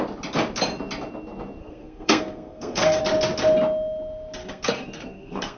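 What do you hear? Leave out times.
1974 Williams Skylab electromechanical pinball machine in play: relays, solenoids and score reels clacking, with the scoring chimes ringing again and again.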